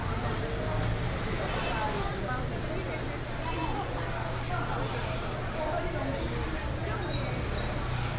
桃園果菜市場, Taoyuan City - Vegetables and fruit wholesale market
walking in the Vegetables and fruit wholesale market